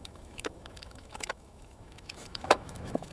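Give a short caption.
Footsteps on a concrete garage floor with scattered clicks and clinks of tools being handled.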